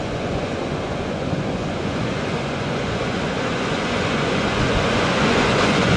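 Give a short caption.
Ocean surf breaking against a rocky shore below, a steady wash with two bigger waves crashing.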